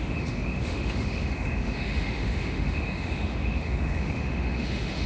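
Steady low background rumble with a thin, steady high whine over it, and a few faint light clicks in the first second or so.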